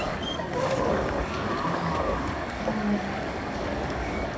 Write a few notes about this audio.
This was taken on a floating jetty. At the time there were a lot of tourists so the harbour was very busy and noisy, and there was nowhere to sit. I sat on the floating jetty where the sounds of the boats hitting and scraping against each other and their moorings blocked out most of the other sounds. Recorded with ZOOM H1, end of the recording was cut due to noise from the wind.